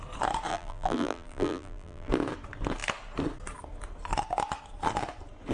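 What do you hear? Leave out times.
Close-miked crunching as carbonate ice is bitten and chewed: a dense run of sharp cracks and crunches.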